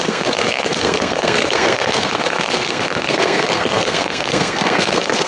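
Footsteps crunching through fresh snow: a dense, irregular crackle of steps.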